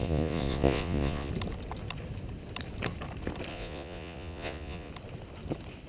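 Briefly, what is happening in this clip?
Downhill mountain bike rolling fast over a dry, rocky dirt trail: tyres crunching on dirt and stones, with many small clicks and rattles from the bike.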